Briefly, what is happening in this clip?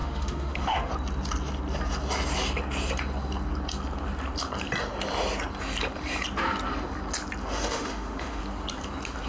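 Two people eating by hand: biting and chewing roast duck on the bone, with scattered short clicks and smacks from fingers working rice on steel plates, over a steady low hum.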